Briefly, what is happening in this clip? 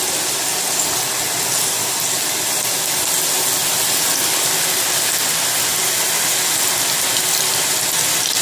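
Urad dal imarti deep-frying in hot oil in an iron kadhai: a steady sizzle of bubbling oil.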